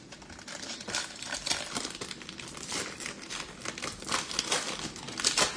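Plastic wrapper of a trading-card pack crinkling and tearing as it is ripped open by hand, in a run of irregular crackles.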